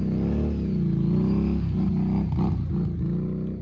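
Harley-Davidson motorcycle's V-twin engine running on the move, its note rising and falling several times as the throttle opens and eases.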